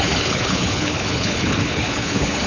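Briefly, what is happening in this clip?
Steady road-traffic noise from slow, jammed city traffic (cars and buses), with a low, uneven rumble of wind on the microphone of a camera carried on a moving bicycle.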